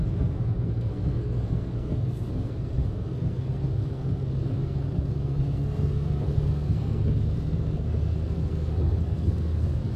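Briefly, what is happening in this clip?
Car interior noise while driving on a rain-soaked road in a downpour: a steady low rumble of engine and tyres, with the hiss of tyre spray and rain on the car.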